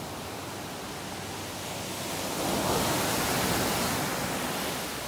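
Ocean surf breaking and washing up a sandy beach: a steady wash of noise that swells as a wave breaks about two and a half seconds in, then eases as the water runs back.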